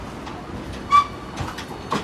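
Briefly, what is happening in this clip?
Hiroshima Electric Railway Green Mover LEX low-floor tram rolling slowly past over the station's points: a steady rumble.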